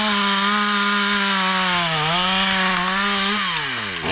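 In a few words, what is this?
chainsaw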